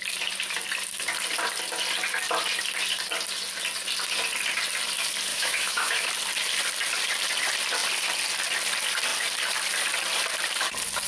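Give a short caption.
Breaded crappie fillets deep-frying in the hot oil of an electric deep fryer.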